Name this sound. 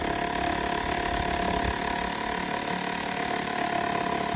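power tool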